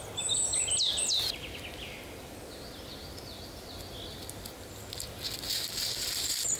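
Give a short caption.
Small forest birds chirping and singing, with short calls coming and going throughout, over faint scattered clicks.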